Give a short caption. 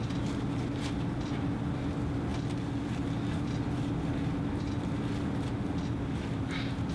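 Steady low hum over a constant rushing background noise, with no speech.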